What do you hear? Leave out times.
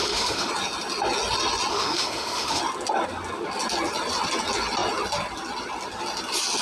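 Wooden spatula stirring and scraping grated coconut as it roasts in a nonstick frying pan.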